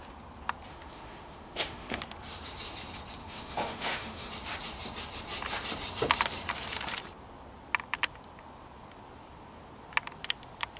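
Hand scraping of the intake manifold's mating face, clearing old gasket residue before the new carburettor flange goes on: quick repeated rasping strokes for about five seconds that stop suddenly, followed by a few light clicks of the tool.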